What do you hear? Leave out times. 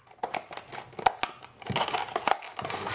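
Clear plastic earphone packaging being opened and handled, crinkling and crackling, with irregular sharp clicks as the plastic flexes and snaps.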